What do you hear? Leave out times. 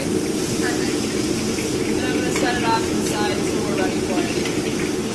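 A garlic, vinegar and chili sauce sizzling and bubbling in a hot pan as it cooks down, over a steady low kitchen roar. A voice speaks indistinctly now and then.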